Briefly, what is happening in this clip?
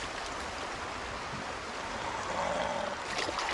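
Steady rush of stream water running through a riffle.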